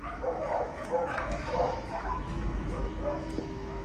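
A dog eating a mix of dry and wet food from a ceramic bowl: irregular chewing and mouth noises with a few small clicks.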